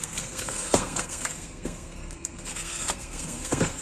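Hands unpacking a parcel: rustling and handling of the packaging with scattered small clicks, and two sharper knocks, one about a second in and one near the end.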